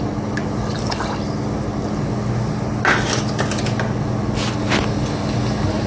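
Rice-vinegar pickling liquid heating in a stainless steel saucepan on a glass-top stove: a steady low hum with faint hiss, and a sharp click about two and a half seconds in followed by a smaller one about two seconds later. The sound briefly cuts out just after the start.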